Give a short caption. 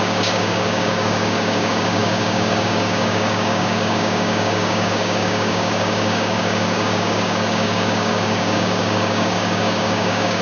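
TIG welding arc from a Miller Dynasty 200, held steadily as a repair weld is built up in the ground-out fatigue crack of a front axle knuckle. It gives a continuous hum over a steady hiss.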